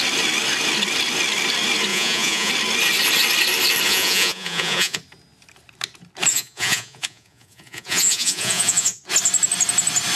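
Cordless battery drill with an 8 mm metal drill bit boring through a steel chainsaw guide bar. It runs steadily for about five seconds, then stops and starts in short bursts, with a steady whine near the end.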